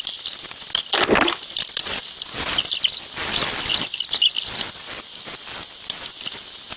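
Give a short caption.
Ratcheting torque wrench working the cylinder-head stud nuts of a small-block Ford 408, making fast runs of light metallic clicks with a few louder knocks between them. The sound comes from torquing the head down in steps.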